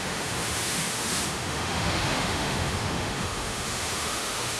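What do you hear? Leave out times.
Hurricane wind and heavy rain: a dense, steady rush of noise with gusts swelling and easing, and a faint howl wavering in pitch.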